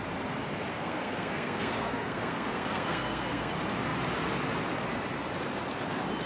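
Steady outdoor vehicle noise, a continuous rumble and hiss with no distinct events, swelling slightly in the middle.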